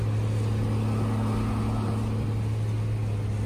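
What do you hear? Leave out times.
Pickup truck driving at a steady speed, heard from inside the cab.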